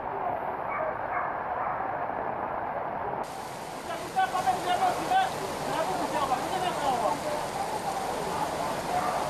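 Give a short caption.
Heavy rain pouring down.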